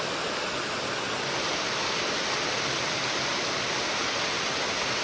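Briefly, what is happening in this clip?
A steady, even rushing noise.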